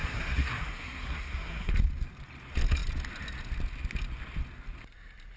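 Wind rushing over a helmet-mounted camera and the mountain bike's tyres on a dirt trail, with several thumps as the bike hits bumps. The rushing drops away abruptly about four and a half seconds in.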